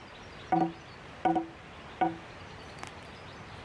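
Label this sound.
hammering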